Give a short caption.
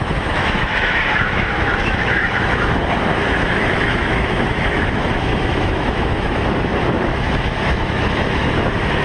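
Onboard sound of a Sodi racing kart at speed: its engine running hard close to the camera, mixed with steady wind rush, with other karts running close by.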